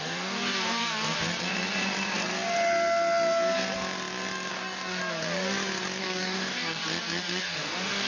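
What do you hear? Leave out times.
Two handheld two-stroke chainsaws, a red one and a white one, running and being revved over and over, the engine pitch rising and falling, with people yelling over them.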